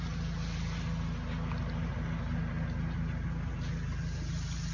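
An engine running at a steady idle, a low even hum that does not change.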